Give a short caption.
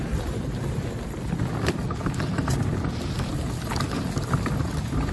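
Footsteps and scattered light taps of people and a small dog walking on an asphalt road, over a steady low rumble.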